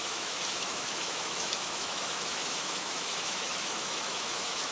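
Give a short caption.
Steady rainfall: an even hiss of raindrops, unchanging in level.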